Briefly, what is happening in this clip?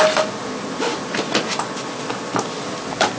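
Irregular sharp clicks and taps of a dog's teeth and mouth on a hard plastic flying disc as it mouths and carries it.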